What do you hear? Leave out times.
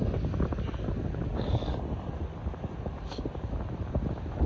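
Wind buffeting the microphone on a moving motorboat, a steady rough rushing with the boat's engine and water noise underneath.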